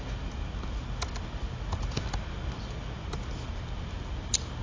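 Typing on a computer keyboard: a scatter of short, irregular key clicks, the loudest near the end, over a steady low background rumble.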